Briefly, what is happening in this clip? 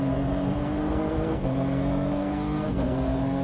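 Renault RS01 race car's twin-turbo V6 heard from inside the cockpit at speed. The engine's pitch climbs hard and drops sharply at each gearchange, over and over, as the car accelerates and brakes around the circuit.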